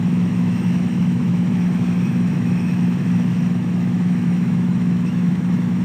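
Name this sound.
hum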